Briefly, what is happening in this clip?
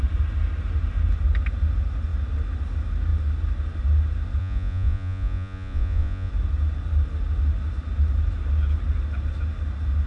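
Steady low rumble in a Boeing 747's cockpit as the airliner rolls along the runway after landing.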